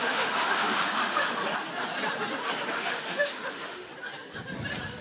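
Audience laughing, loudest in the first few seconds and then fading away.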